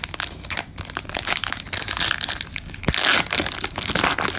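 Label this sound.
card pack wrapper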